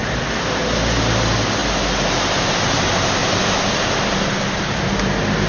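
Floodwater across a street making a steady rushing hiss.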